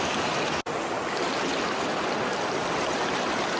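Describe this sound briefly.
Virgin River rushing over the rocks of a shallow canyon riverbed, a steady rush of water.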